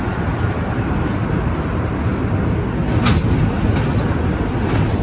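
Montreal Metro rubber-tyred train running along a station platform, heard from inside the car: a steady rumble and running noise, with one brief high-pitched squeak about three seconds in.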